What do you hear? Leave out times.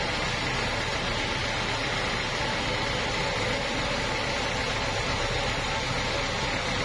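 Band sawmill cutting through a teak log: a steady high tone from the running blade and machine over a constant hiss of sawing.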